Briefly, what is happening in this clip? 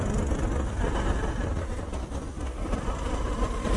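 Motorcycle riding in city traffic: the bike's engine running under a steady low rumble of road and wind noise, with other vehicles passing.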